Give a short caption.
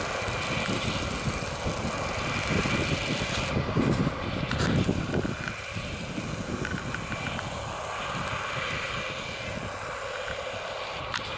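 Caterpillar Challenger MT865C tracked tractor pulling a Väderstad TopDown 900 cultivator through stubble, heard at a distance as a steady engine hum under load.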